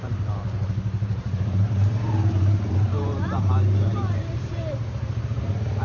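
Small motorcycle engine running steadily with a low drone, a little louder through the middle, with voices talking over it.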